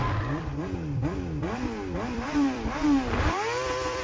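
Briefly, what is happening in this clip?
Motorcycle engine revved in quick repeated blips.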